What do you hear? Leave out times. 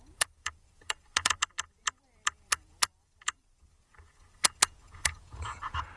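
Irregular sharp clicks and knocks over a low rumble.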